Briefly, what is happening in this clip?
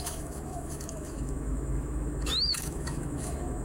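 Newly hatched quail chick peeping.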